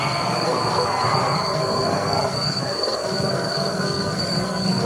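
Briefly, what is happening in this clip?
Crickets chirring steadily in the night air, with faint distant voices.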